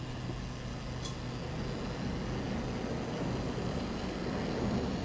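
Micromake delta 3D printer's stepper motors running steadily as the carriages drive the print head down toward the bed, to check the nozzle height during calibration. A click right at the start.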